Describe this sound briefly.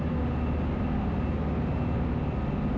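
Engines of a small passenger shuttle boat running steadily under way, a loud constant low drone, with the wake rushing along the hull.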